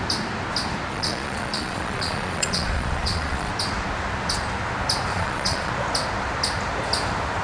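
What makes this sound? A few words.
insect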